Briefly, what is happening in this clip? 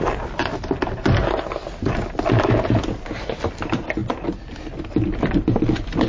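Plastic interior door panel of a car being lifted and worked off the door, giving irregular knocks, clicks and rattles.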